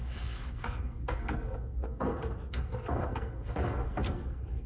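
Cast-iron bench vise being cranked slowly to press U-joint bearing caps into a driveshaft yoke: its sliding steel handle clanks against the screw ends, about six sharp knocks over a low steady hum.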